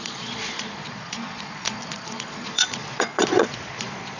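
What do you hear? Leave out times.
Metal spoon clinking against a ceramic bowl.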